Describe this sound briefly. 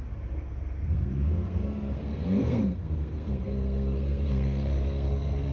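A Ferrari convertible's V8 engine running at low speed as the car rolls off.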